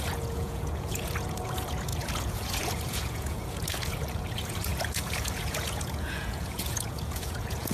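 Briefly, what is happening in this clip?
Wind rumbling on the microphone over choppy river water lapping at the bank.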